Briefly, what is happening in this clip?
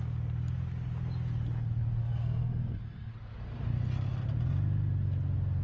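Off-road truck's engine running at a low, steady crawl, with tires crunching and knocking over rocks and dirt, heard through a camera mounted low on the outside of the vehicle beside the wheel.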